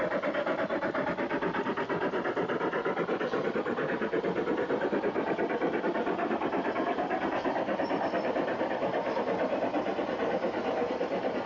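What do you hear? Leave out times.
USA Trains die-cast 4-6-4 Hudson model steam locomotive and its long string of freight cars running past on outdoor garden-railway track.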